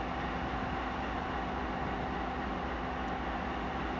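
C36-7i diesel-electric locomotive idling at a distance: a steady hum with a few faint held tones over a low rumble.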